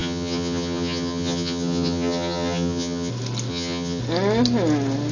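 Panko-breaded shrimp deep-frying in oil in a cast-iron skillet on low heat: a steady sizzle with a fine crackle.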